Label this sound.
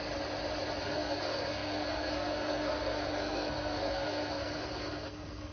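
lathe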